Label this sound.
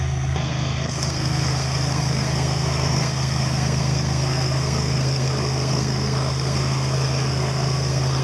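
airplane engine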